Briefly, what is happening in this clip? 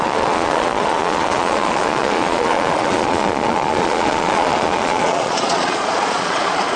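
Train running on rails: a steady, loud rumble and rattle of the wheels.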